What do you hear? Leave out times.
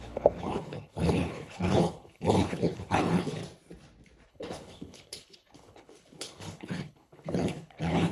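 American bully dogs play-growling in short, repeated bursts while tugging on a rope toy.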